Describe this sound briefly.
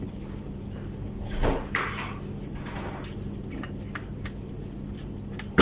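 A spatula scraping the last of the béchamel sauce out of a stainless steel saucepan, with a few short knocks against the pot.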